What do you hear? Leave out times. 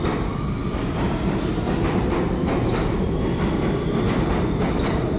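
R160 subway train's Siemens traction motors whining and rising in pitch as the train accelerates out of the station. Under the whine are a heavy rumble and a quick run of wheel clicks over the rail joints as the cars pass.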